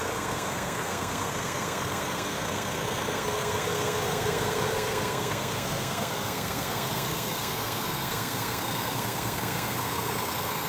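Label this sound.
truck engine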